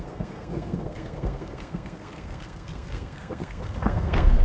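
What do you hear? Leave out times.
Thunder.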